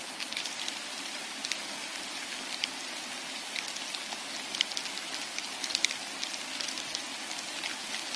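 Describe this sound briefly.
Steady patter of precipitation on a corrugated metal culvert den: an even hiss scattered with many small ticks.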